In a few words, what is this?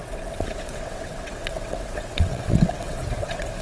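underwater ambience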